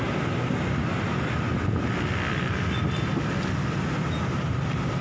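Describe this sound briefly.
Passenger train coaches rolling past close by, a steady rumble and hiss of wheels on rails.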